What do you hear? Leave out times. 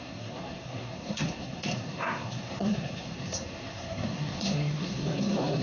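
Sliced onions sizzling as they fry in oil in a steel karahi, just turning golden. A metal slotted spoon stirs them and knocks against the pan several times.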